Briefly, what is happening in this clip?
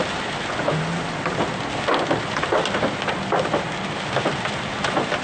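Raindrops tapping irregularly on a car's roof and windshield, heard from inside the cabin over the steady hum of the car moving slowly on a wet road.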